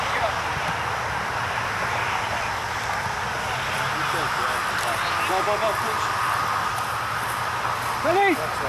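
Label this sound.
shouting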